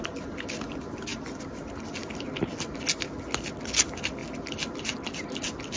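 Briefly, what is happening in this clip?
A cat licking Churu puree from a squeeze pouch: faint, irregular wet clicks and smacks of its tongue, a few louder than the rest.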